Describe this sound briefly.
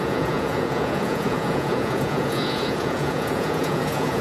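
Steady rattling rumble of a radio-controlled model trommel screen's drum turning as sand is tipped into its hopper from a model dump truck.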